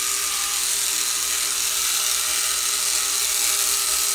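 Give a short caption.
Electric hair clippers buzzing steadily as they shave through a cat's fur.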